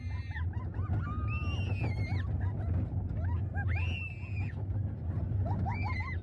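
Roller coaster riders, a young boy among them, screaming and shrieking with delight, high rising-and-falling cries coming about every two seconds, over the steady low rumble of the moving coaster train.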